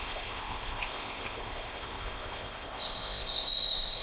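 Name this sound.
birds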